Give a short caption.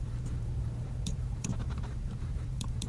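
Computer mouse clicking at irregular intervals, a dozen or so short sharp clicks, as points are placed in a CAD sketch, over a steady low hum.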